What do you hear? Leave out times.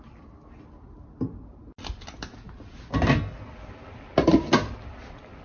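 Wooden spatula knocking against a stainless steel pan while stirring.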